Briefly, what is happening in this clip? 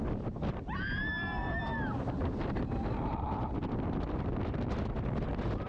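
Loud wind rushing over the microphone with the rumble of the Intamin mega coaster train running at speed.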